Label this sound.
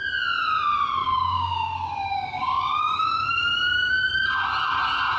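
siren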